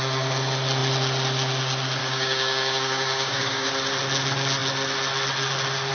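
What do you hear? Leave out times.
DeWalt orbital sander running steadily with a coarse 60-grit disc against a wooden axe handle: a constant motor hum under the scratchy hiss of sandpaper on wood.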